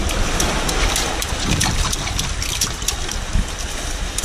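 Wind buffeting the microphone over the wash of surf on rocks, a steady rumbling hiss, with small sharp clicks scattered through it.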